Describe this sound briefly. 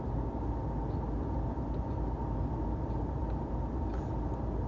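Truck engine running steadily with a low rumble and a steady whine.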